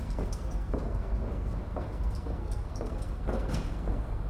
Brussels, Rue Dejoncker, street sweeper.
Early morning, rather silent at this time, a street sweeper, some bicycles and women with heels.
PCM-M10 internal microphones.